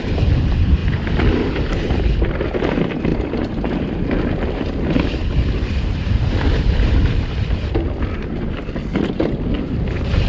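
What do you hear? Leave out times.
Mountain bike running fast down a dirt singletrack, recorded on an action camera: tyres rumbling over the dirt, the bike rattling with occasional knocks over bumps, and wind rushing on the microphone.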